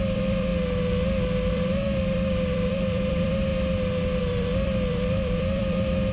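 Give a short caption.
FPV quadcopter's four Emax ECO 2207 1900kv brushless motors spinning HQ V1S props, a steady whine whose pitch wavers a little with small throttle changes as the drone cruises slowly.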